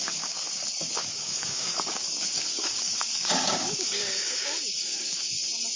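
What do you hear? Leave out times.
Steady, high-pitched chorus of summer cicadas buzzing without a break, with faint voices and a few light knocks over it.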